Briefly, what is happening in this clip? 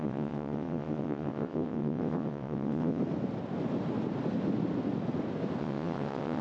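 Steady road and wind noise of a car driving, a constant rush of tyres and air.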